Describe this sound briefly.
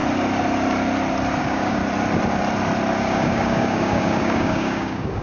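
Small outboard motor on an inflatable dinghy running steadily as it passes close by, mixed with wind on the microphone.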